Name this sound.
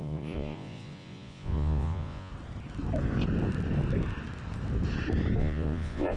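wind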